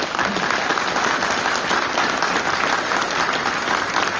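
An audience clapping steadily: a dense, even applause from many hands that continues without a break.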